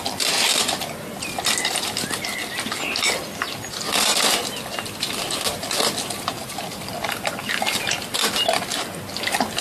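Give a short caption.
A dog eating out of a glass dish, its muzzle and teeth knocking and scraping against the glass in irregular clicks and clatters. There are a few louder bursts of clatter.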